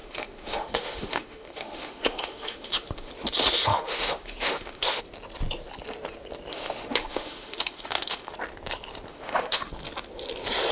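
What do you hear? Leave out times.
Someone biting into and chewing crispy deep-fried pork knuckle (crispy pata), close to the microphone: steady crackly crunching.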